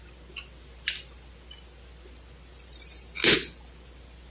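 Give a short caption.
Combination pliers cutting one coil off the small return spring of a push-button shower diverter, heard as a few separate sharp clicks. There is a faint click.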